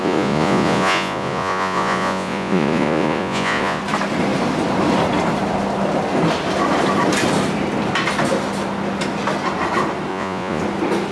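Metal spatulas scraping and clinking against frying pans in short sharp clicks, over the steady running noise and low hum of a moving passenger train.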